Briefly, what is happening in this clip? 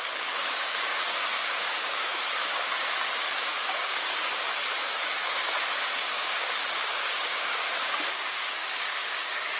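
Small woodland waterfall splashing over rock ledges into a pool, a steady rush of water.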